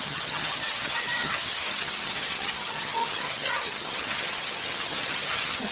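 Small hailstones and rain pelting down on a wooden deck and lawn in a steady, dense patter full of small sharp ticks.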